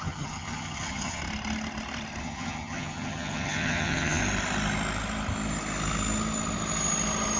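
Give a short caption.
Allis-Chalmers D17 six-cylinder diesel tractor engine running as the tractor is driven along a gravel road, getting steadily louder as it comes closer.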